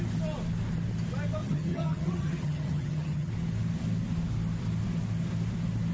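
Boat engines running steadily, heard on the stern deck of a coast guard patrol boat as a low drone, with a constant high-pitched whine over it. Voices come through briefly in the first couple of seconds.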